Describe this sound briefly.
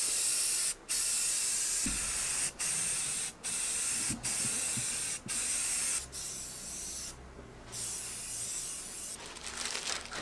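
Aerosol spray paint can spraying in a series of bursts of hiss, some long and some short.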